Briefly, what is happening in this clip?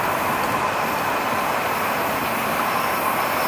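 LA Metro light rail train approaching on curved track, its running noise slowly growing louder, with a faint steady wheel squeal from the curve.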